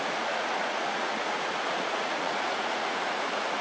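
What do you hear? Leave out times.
Fast-flowing river water rushing in a steady, even hiss.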